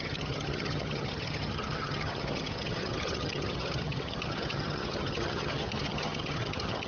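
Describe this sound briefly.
Okuma spinning reel being cranked to wind in line, with light, irregular clicking from the reel over a steady outdoor hiss.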